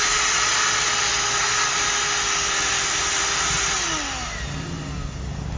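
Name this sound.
shop vacuum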